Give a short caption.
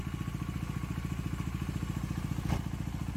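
Bajaj Dominar 400 single-cylinder engine idling with an abnormal knocking from the engine.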